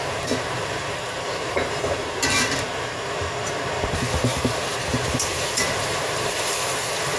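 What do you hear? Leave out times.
Sliced beef and zucchini sizzling in a wok while a spatula stirs and scrapes them, with scattered clicks of the spatula against the pan.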